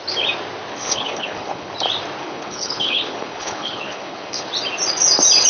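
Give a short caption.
Small songbirds chirping in woodland: short, scattered high calls.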